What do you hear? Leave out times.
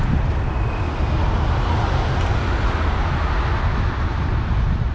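Wind noise on a GoPro microphone while cycling, over steady road and traffic noise that swells a couple of times.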